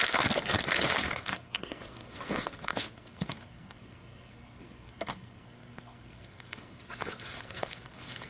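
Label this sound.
booster pack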